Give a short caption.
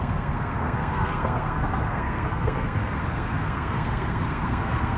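Steady outdoor rumble of distant road traffic.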